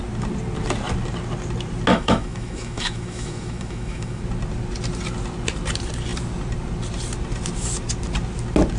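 Trading cards handled and flipped through by hand, with faint small clicks, two sharp taps about two seconds in and three more near the end, over a steady low hum.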